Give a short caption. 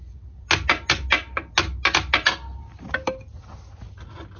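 Hammer blows on a steel punch, driving a pivot pin out of a backhoe's bucket linkage.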